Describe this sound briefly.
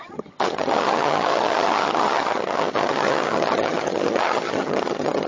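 107mm rocket launching from an improvised ground launcher.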